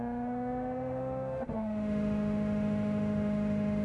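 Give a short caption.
BMW E90 M3's 4.0-litre S65 V8 through a Meisterschaft GT exhaust, heard from outside the moving car. The note sags.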